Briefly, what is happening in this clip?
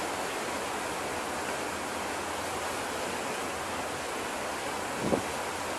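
Steady rush of wind and water heard from the deck of the coastal ship MS Finnmarken under way, with a few short knocks scattered through it.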